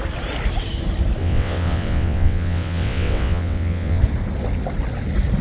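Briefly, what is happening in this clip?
Wind buffeting the microphone in uneven gusts, over small waves lapping at the sandy shore of a calm sea.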